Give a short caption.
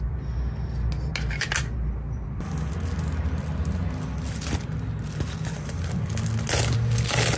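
Clear plastic packaging crinkling and crackling as it is torn open and pulled off a keyboard cover.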